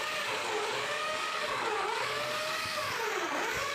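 Electric drill running continuously under load while drilling into the mounting for an aluminium hanging cabinet, its motor pitch sagging and picking up again twice.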